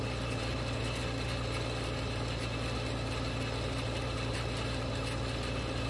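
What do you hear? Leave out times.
Farm tractor engine running at a steady road speed with its exhaust stack right beside the microphone: a loud, constant low drone that keeps the same pace throughout.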